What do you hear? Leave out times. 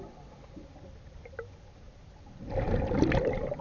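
Scuba diver exhaling through a regulator underwater.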